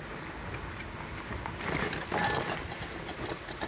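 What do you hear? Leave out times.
Short, scattered calls of a flock of water birds over a tidal flat, above a steady low hiss.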